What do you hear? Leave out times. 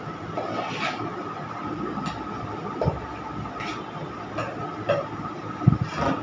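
Scattered light clicks and taps of small food-colour bottles and a bowl being handled.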